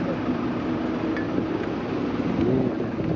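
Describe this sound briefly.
Steady drone of a small passenger plane's engines at the gate: an even roar with a steady low hum under it.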